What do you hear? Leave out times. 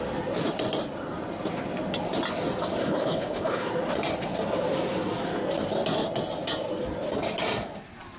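Metal ladle clanking and scraping against a wok as noodles are stir-fried, with a steady sizzle of frying underneath.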